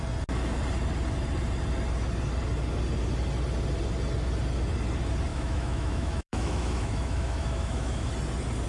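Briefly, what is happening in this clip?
Loud, steady helicopter cabin noise.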